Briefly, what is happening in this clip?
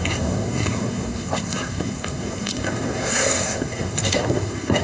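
Close-miked eating of a seafood boil by hand: chewing and mouth smacks, with many short, sharp clicks scattered irregularly as shrimp and mussels are picked apart.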